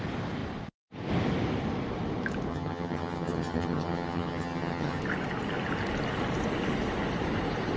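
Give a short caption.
Steady rush of breaking surf and wind.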